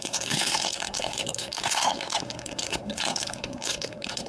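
Foil wrapper of a 2019-20 Upper Deck SP Game-Used Hockey card pack being torn open and crinkled by hand: a dense run of crackles, loudest about two seconds in. A faint steady hum runs underneath.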